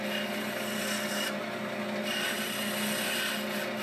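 Wood lathe running with a steady motor hum while a hand-held turning tool cuts a spinning redheart spindle, giving a continuous scraping hiss as the wood cuts smoothly.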